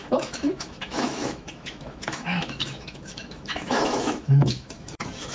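Noodles and broth slurped noisily from a bowl: two long slurps, about a second in and about four seconds in, with light clicks of chopsticks and crockery between them.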